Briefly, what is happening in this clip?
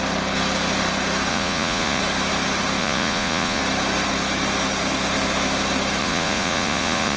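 Wood-Mizer portable sawmill's gas engine running steadily at working speed with the band blade turning.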